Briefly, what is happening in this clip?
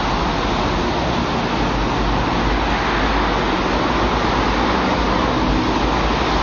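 Steady road traffic: a continuous rumble of engines and tyres from passing cars and buses on a busy city road, with no single vehicle standing out.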